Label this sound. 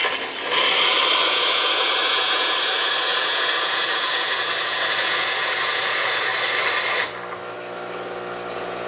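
espresso machine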